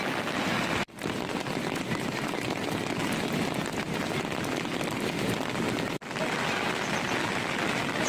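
Steady rain falling, a dense hiss with many separate drop hits, that cuts out for an instant twice: about a second in and again about six seconds in.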